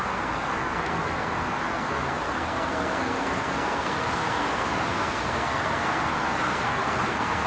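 Steady, even rushing background noise with no distinct clicks or knocks; the hand-turned model engine is not heard firing.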